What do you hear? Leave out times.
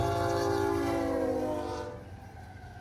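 Freight locomotive air horn sounding for a grade crossing: a long blast, a brief break.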